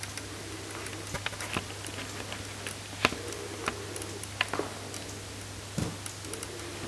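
Small scattered clicks and three sharper ticks from a lop-eared rabbit moving its mouth and feet on a tiled floor, over a steady low hum.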